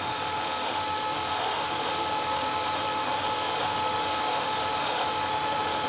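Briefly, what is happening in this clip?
Warco WM180 mini lathe running under cut, its tool turning a metal pin down at a 1 mm depth of cut. A steady motor and gear whine.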